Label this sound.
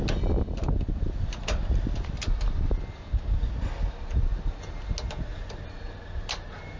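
trailer tensioner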